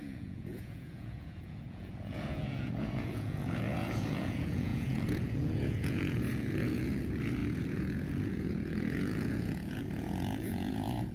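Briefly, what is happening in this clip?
Several motocross bikes racing around a dirt track, their engines revving up and down as they pass.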